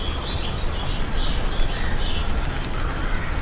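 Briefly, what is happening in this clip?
Woodland ambience fading in from silence: an insect trills steadily in fast, high pulses.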